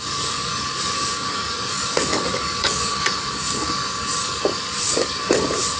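A few sharp plastic clicks and knocks as the lid of a plastic pull-cord vegetable chopper is handled and fitted, the loudest a little before the end. Under them is a steady background hum with a thin high tone.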